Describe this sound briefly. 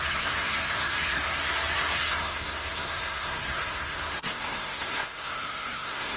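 Homemade band sawmill running, its gasoline engine driving the blade under load as it cuts lengthwise through a 22-inch frozen hardwood log. The engine and blade noise is steady.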